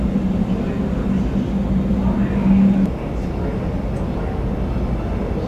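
Airport apron noise: a steady low rumble of aircraft and ramp equipment, with a droning hum that cuts off suddenly a little past halfway.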